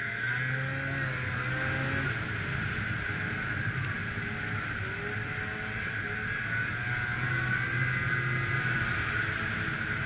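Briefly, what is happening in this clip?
A 2000 Arctic Cat ZL500 EFI snowmobile's two-stroke engine running under way, its pitch rising and falling as the throttle changes, heard from a helmet-mounted camera.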